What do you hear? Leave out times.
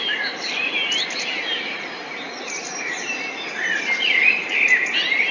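A chorus of songbirds chirping and trilling over a faint steady background hiss.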